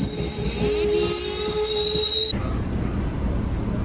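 MBTA Commuter Rail train rolling past close by as it pulls in, its wheels squealing with high steady tones and lower sliding tones over the rumble of the cars. About two and a half seconds in, the squeal cuts off abruptly and gives way to the low, even rumble heard inside a moving coach.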